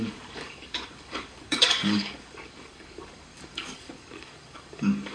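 A knife and fork clicking and scraping against a plate of salad while a man eats, with three short 'mm' hums between bites.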